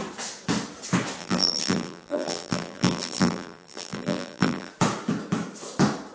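Basketball dribbled rapidly on a concrete garage floor, about two to three bounces a second, each bounce echoing in the garage. A few brief high squeaks come between the bounces.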